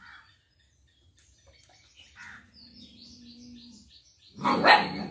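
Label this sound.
dog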